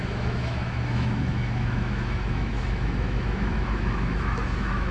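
Octane FD25 diesel forklift engine idling steadily, with a few faint knocks.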